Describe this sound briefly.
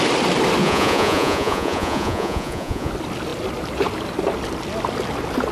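Sea waves washing against the rocks of a breakwater, rising and falling in surges, with wind buffeting the microphone.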